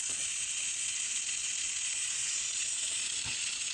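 Small battery-powered electric motor and plastic gearbox of a Thomas Trackmaster toy engine running on a bench test, a steady high whir: the resoldered wiring works and the gearbox and motor are sound. A single click about three and a half seconds in.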